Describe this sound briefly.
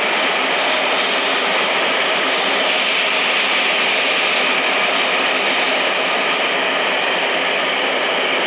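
Tokyo Metro Namboku Line subway train running at a steady speed, heard from inside the car: a continuous rumble of wheels on rail with a steady hum running through it.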